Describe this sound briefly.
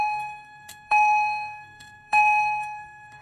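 Edwards 2455-B fire alarm chime on its low volume uncoded setting.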